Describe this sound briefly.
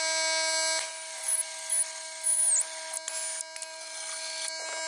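Pneumatic mini belt sander grinding the heads off rivets, running with a high whine.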